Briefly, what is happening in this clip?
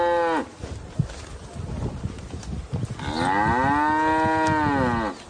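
Cattle mooing: two long moos.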